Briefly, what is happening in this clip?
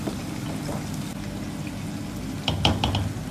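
Butter sizzling steadily in a pot as drained, boiled rice is tipped in and stirred.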